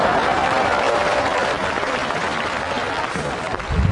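Studio audience applauding, the clapping fading toward the end.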